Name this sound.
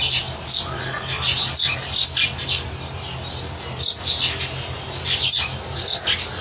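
chick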